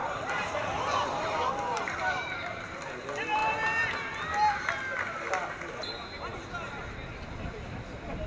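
Players and spectators shouting at a football match as a ball is played into the penalty area, with the loudest calls about three to four seconds in.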